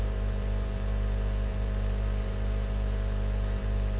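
Steady electrical mains hum with a faint background hiss, unchanging throughout.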